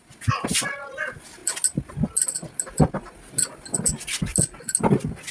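A heavy cloth being swung and shaken out, giving a run of irregular sharp flaps and thumps, with a short whine just under a second in.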